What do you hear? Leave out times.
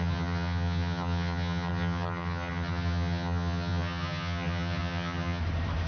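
Tractor engine running steadily as it pulls a wheel rake through corn stalks, with a constant rushing, rattling noise over the engine hum.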